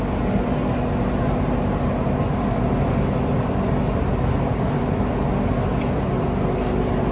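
Steady low rumble with a faint, even hum underneath.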